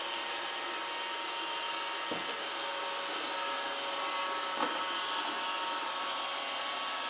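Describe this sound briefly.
Roomba robot vacuum running: a steady whir of its motors and brushes with a constant hum in it, broken by a few sharp knocks.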